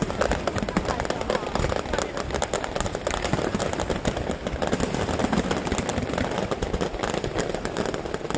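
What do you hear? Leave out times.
Fireworks display.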